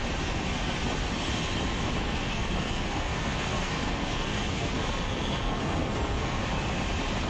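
Two express trains crossing at full speed, heard from the open door of one of them: a loud, steady rush of wind and wheel-on-rail noise as the oncoming train's coaches sweep past close by.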